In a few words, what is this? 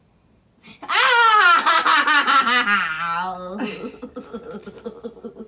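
laughter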